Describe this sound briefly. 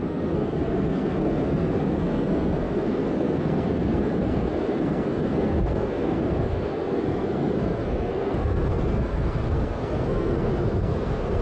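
Steady rush of river water, with wind rumbling unevenly on the microphone.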